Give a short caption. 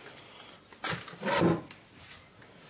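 Baking parchment crinkling and rustling under the hands, with scattered small clicks.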